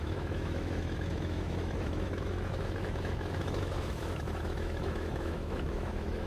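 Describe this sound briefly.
Small off-road vehicle engine (three-wheeler or ATV) running under varying throttle, the revs rising and falling, with some clatter and knocks.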